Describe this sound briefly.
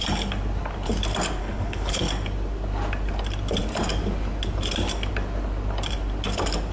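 Hand-cranked wooden automaton turning.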